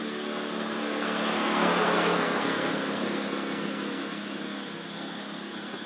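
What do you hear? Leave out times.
A vehicle passing by on a nearby road.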